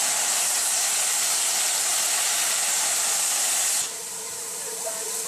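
Safety valves of BR rebuilt Bulleid light Pacific 34046 Braunton blowing off: a loud, steady hiss of steam that cuts off suddenly about four seconds in. The boiler is at full pressure and venting surplus steam.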